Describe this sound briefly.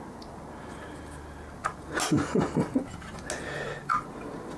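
Steel gearbox parts clinking and tapping against the aluminium engine case as a gear shaft and spring-loaded selector levers are fitted by hand. The clinks are light and scattered.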